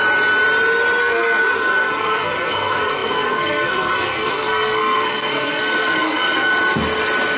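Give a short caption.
Cordless stick vacuum cleaner running steadily with a high whine as its floor head is pushed over tiled floor.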